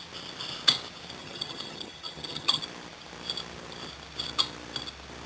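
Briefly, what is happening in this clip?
Dachshund chewing on a steel chair rung, its teeth clicking and scraping against the metal bar in a run of small clinks.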